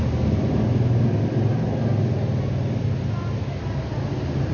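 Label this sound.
refrigeration unit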